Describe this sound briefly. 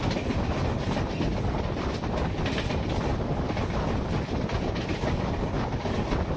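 Passenger train running along the track, heard from on board at the coach side: a loud, steady rumble of wheels rolling on the rails with occasional clacks over rail joints.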